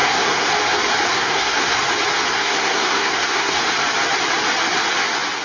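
Steady rush of water tumbling over rocks in a waterfall stream, fading out at the end.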